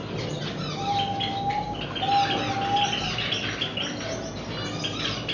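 A room of cage birds, Java sparrows among them, chirping together in a dense chatter that is busiest in the middle. Two short held whistled notes come about a second and a half and close to two and a half seconds in.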